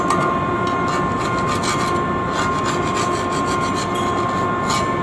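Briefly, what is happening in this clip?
A steel hand tool scraping and rubbing along the edges of milled slots in a mild steel flat bar, knocking off the burrs.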